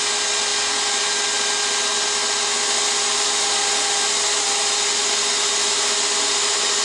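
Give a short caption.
CNC router spindle running with a V-bit milling shallow outlines into film-faced plywood, a steady whine over a constant cutting hiss, with the vacuum table's pump running underneath.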